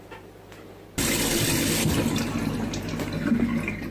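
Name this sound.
water tap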